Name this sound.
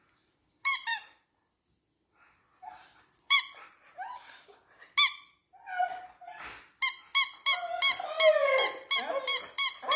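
squeaky toy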